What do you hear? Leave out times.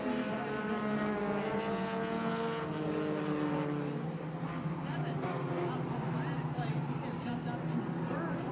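A pack of stock race cars running together on a paved oval, their engines revving up and falling away as they pass through the corners. Several cars are heard at once, swelling loudest as the field goes by.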